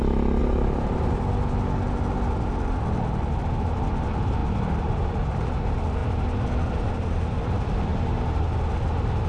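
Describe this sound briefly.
Honda ADV350 scooter's single-cylinder engine running steadily at highway cruising speed, with wind and road noise.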